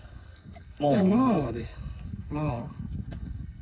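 A farm animal calling close by: one loud, drawn-out call that rises and falls in pitch about a second in, then a shorter call a little later.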